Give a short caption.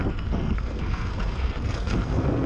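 Wind rushing over the camera microphone and the tyres of a Pivot Phoenix carbon downhill mountain bike rolling over a dry gravel dirt trail, with scattered clicks and rattles of the bike.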